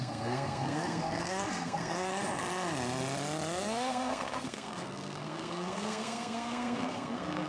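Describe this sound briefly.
Drag-race cars' engines revving hard and accelerating down the strip, the pitch repeatedly climbing and dropping through the gears, with tyre squeal from the launch and burnout.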